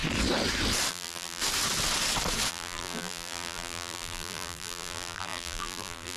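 Close rustling and handling noise with light splashes as groundbait is scattered by hand into shallow water. The loudest rustle comes about half a second in.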